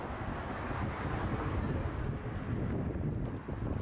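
Wind buffeting the camera microphone, a steady rumbling roar.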